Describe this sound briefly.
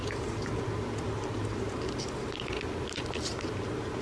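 Cats licking a lickable squeeze-tube treat and smacking their lips.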